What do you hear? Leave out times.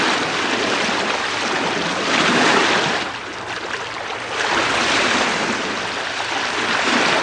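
Bow wave of a sailing ship under way at about 4 knots, heard from the bowsprit.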